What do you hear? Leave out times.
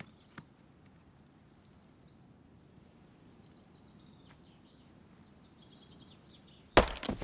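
Axe chopping wood.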